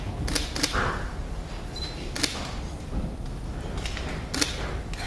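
Several sharp still-camera shutter clicks, scattered a second or two apart, over the hush of a room of people standing in silence.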